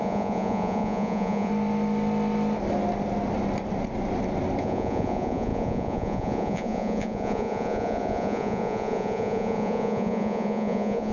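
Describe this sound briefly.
Vauxhall Firenza race car's engine heard from inside the cockpit under hard acceleration, its pitch climbing steadily in each gear.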